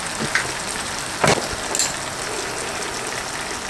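A kitchen utensil clicking lightly against a cooking pan, with one sharp knock about one and a half seconds in.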